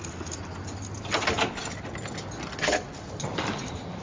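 Keys jangling and a few short metallic clicks as a door is locked with a key, the loudest click about three seconds in.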